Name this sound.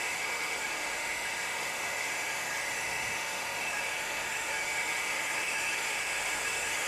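plastic welder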